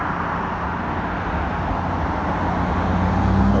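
Steady low hum of a motor vehicle with a rushing noise over it, swelling a little near the end and cutting off abruptly.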